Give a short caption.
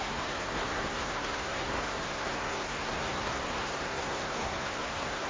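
Steady rain falling, an even hiss with an occasional faint drop ticking.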